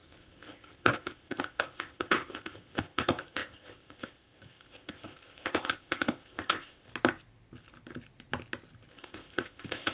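Metal spoon stirring homemade slime of glue, liquid starch and paint in a small plastic cup. The spoon gives irregular clicks and taps against the cup, several a second, as the mixture turns sticky.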